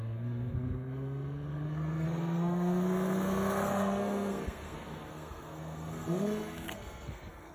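A Volkswagen hatchback's engine accelerating past under load, its note rising steadily and loudest as it goes by. About four and a half seconds in it drops off as the throttle is lifted, and a short, quick rev follows.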